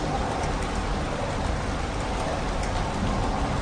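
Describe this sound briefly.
Steady rain falling: an even hiss with fine drop ticks.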